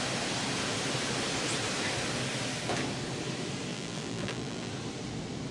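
Air handler blower with a new fan motor and squirrel cage, running correctly: a steady rush of moving air. From about three seconds in it becomes quieter and more muffled as the front access panel goes back on, with a couple of light knocks from the panel.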